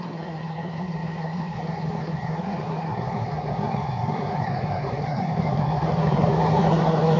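2006 Dodge Ram 2500's 5.9-litre Cummins common-rail turbo-diesel idling steadily, heard out of its tall exhaust stacks, getting gradually louder as the microphone nears the stacks.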